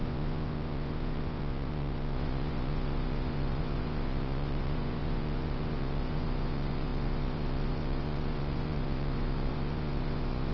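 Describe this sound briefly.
Steady electrical hum with a layer of hiss, unchanging throughout.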